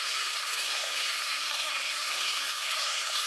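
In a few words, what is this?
hand mixer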